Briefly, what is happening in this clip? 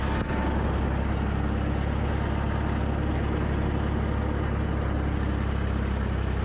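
Ursus C-360 3P tractor's four-cylinder diesel engine running steadily under load while pulling a mounted boom sprayer.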